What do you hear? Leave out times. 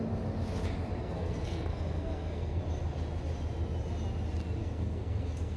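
Inside a moving city bus: steady low rumble of the engine and tyres on the road.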